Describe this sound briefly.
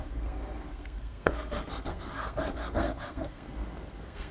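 Pastel being worked onto paper by hand.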